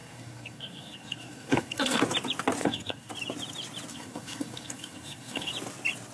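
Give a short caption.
Two-week-old chicks peeping continually, a steady stream of short, high peeps.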